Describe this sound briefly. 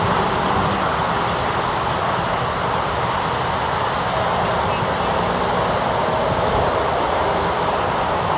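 Steady rushing outdoor noise at an even level, with no distinct hoofbeats or other separate events.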